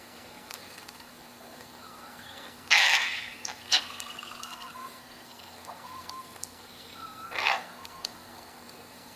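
Sulphur-crested cockatoos calling: a loud harsh screech about two and a half seconds in, a shorter one just after, and another about seven and a half seconds in, with softer whistled notes and a brief trill between them.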